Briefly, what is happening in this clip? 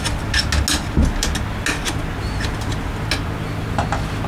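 Screwdriver and small steel screws clicking and clinking against a Honda GL1100 carburetor's metal body and the workbench as the plenum chamber screws are taken out. The clinks are irregular.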